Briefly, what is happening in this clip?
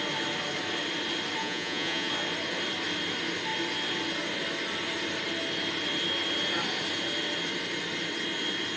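Pet grooming dryer running steadily: a constant rush of blown air with a thin high whine.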